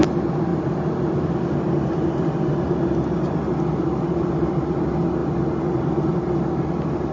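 Steady jet airliner cabin drone at cruise, a low even rumble of engines and airflow with a faint steady hum. A louder stretch cuts off a moment after the start, leaving the drone at a lower level.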